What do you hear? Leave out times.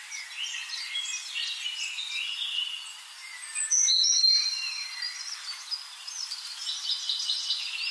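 Birds singing and chirping, several calls overlapping, with short gliding whistles and fast trills that swell and fade in spells.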